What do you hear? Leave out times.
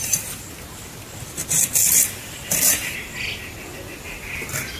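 Red amaranth stalks being chopped on a boti, a curved blade fixed upright on a wooden base.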